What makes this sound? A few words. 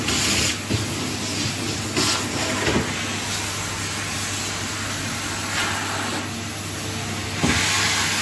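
vacuum cleaner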